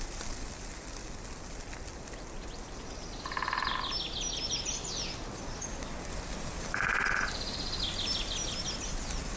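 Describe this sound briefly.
Frogs croaking.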